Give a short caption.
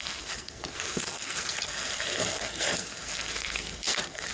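Hands squishing, folding and stretching glossy slime loaded with glitter, sequins and clay: wet crackling with many sharp, irregular clicks and pops.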